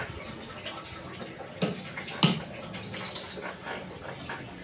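A towel rubbing over a wet dog's coat, a steady rustling, broken by two short sharp sounds about half a second apart near the middle.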